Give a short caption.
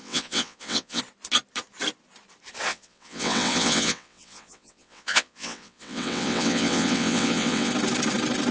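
Hand files rasping on a steel rear-sight blank clamped in a bench vise, in quick back-and-forth strokes.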